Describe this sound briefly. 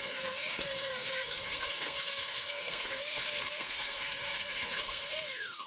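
Electric angle grinder plunge-cutting a hole into a metal pipe: a steady whine with hiss while the disc grinds.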